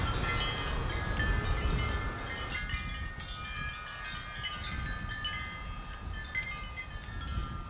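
Wind chimes tinkling, many small bell-like tones overlapping, over a heavy low rumble of wind on the microphone that eases about three seconds in.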